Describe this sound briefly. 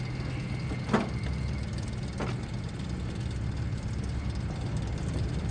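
A parked car's engine idling with a low, steady hum.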